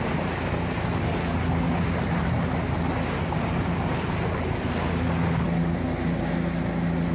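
Boat's motor running steadily with a low hum, over a constant rush of water along the hull and wind. The hum grows stronger about five and a half seconds in.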